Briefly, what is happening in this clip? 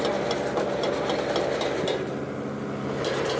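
Mahindra 475 tractor engine running steadily while it drives a Redlands mini round baler, with a fast, regular mechanical ticking from the baler's moving parts.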